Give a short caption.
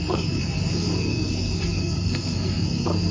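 Steady insect chorus, a continuous high-pitched drone, over a low background hum.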